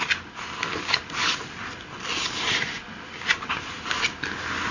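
Pages of a thick, stiff booklet being turned by hand: a few soft papery swishes and rustles with small ticks as the pages are handled.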